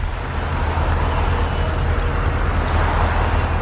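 Steady outdoor traffic noise: a constant low rumble with a hiss over it, cutting in abruptly just after a brief click.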